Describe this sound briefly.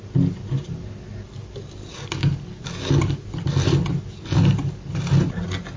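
A screwdriver working the rusty screws and metal parts of an antique electric door bell: irregular small clicks, scrapes and rubs of metal on metal.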